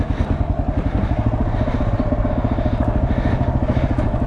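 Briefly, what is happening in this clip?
Kawasaki KLR650's single-cylinder four-stroke engine running steadily as the motorcycle is ridden along a dirt trail, with an even, regular pulse.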